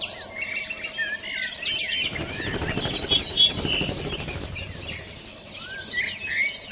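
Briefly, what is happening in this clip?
Several small songbirds chirping and singing in a busy overlapping chorus of short, quick high notes.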